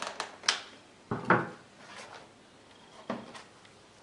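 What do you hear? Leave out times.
Handling noises on a tabletop.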